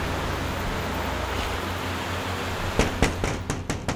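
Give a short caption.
Steady city-street traffic noise with a low hum.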